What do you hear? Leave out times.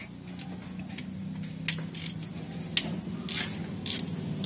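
Socket ratchet and extension working the 12 mm mounting bolts of a leaking water pump on a Mitsubishi L300 diesel engine: scattered ratchet clicks and metal taps.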